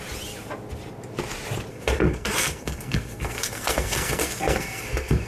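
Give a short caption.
Foil trading-card pack wrapper crinkling and being torn open, with scattered handling clicks.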